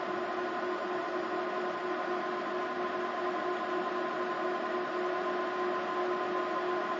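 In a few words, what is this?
electric motor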